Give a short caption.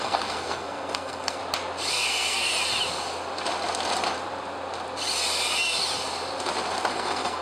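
Logman forestry harvester running steadily under load.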